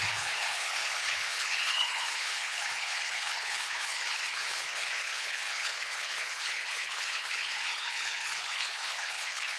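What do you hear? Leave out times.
Audience applauding and cheering.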